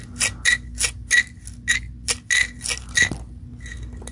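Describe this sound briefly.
Wooden toothpicks clicking and rattling inside a clear container, in bursts of sharp clicks with short pauses between.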